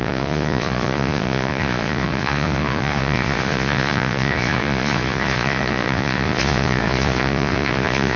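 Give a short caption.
Steady, loud mechanical rumble with short high squeals and a few clicks scattered through it, the sound of heavy machinery or rail wagons running.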